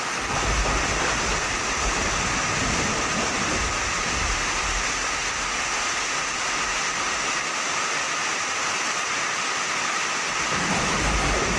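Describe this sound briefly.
Heavy downpour in a rainstorm: a loud, dense, steady hiss of rain.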